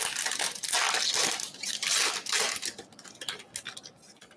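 A wrapped pack of baseball cards being torn open by hand, the wrapper ripping and crinkling loudly for about three seconds. It then dies down to a few light rustles and clicks as the cards are slid out.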